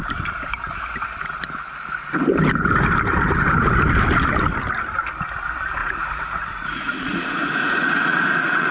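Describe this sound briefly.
Scuba diver breathing underwater.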